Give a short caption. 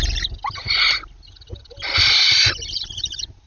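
Barn owl chicks giving long, rasping, hissing begging calls, several in a row at irregular intervals, with a few short chirps and soft scuffling thumps in the nest between them.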